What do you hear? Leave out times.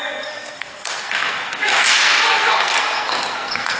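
Ball hockey played on a gym's hardwood floor: repeated sharp clacks of sticks hitting the ball and floor, sneakers squeaking, and players shouting, all echoing in the hall.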